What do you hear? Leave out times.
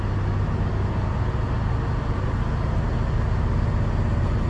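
Diesel engines of a Siemens Desiro diesel multiple unit idling, a steady low drone.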